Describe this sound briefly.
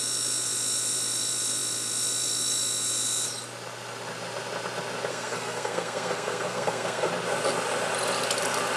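Keurig B40 coffee brewer dispensing a cup of hot water with no pod.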